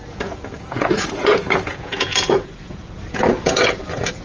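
Metal engine parts and tools clinking and knocking, irregularly, as a car engine's timing case and covers are handled and taken off.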